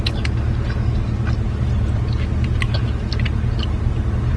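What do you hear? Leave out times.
Steady low road rumble inside a moving car's cabin, with soft scattered mouth clicks of someone chewing a pastry.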